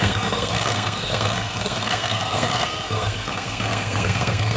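Electric hand mixer running steadily with a low motor hum as its beaters work flour into creamed butter, sugar and egg, with a few sharp clacks.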